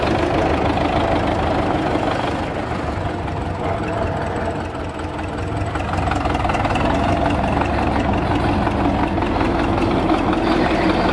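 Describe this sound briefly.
Diesel engine of a wheeled front-loader tractor running as it manoeuvres, its sound swelling and easing.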